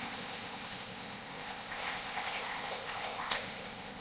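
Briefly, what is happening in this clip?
Wet ground masala paste (onion, tomato, garlic and ginger) poured into hot oil in a kadhai, sizzling loudly as it hits.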